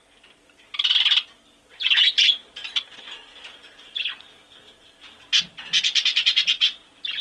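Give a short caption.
A red-and-green macaw gives scattered short squawks.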